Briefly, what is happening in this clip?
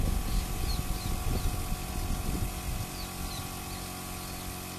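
A motor running steadily, giving several steady hums over an uneven low rumble and a hiss.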